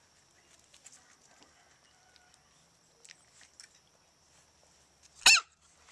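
Siberian husky puppy giving one short, high-pitched yelp about five and a half seconds in.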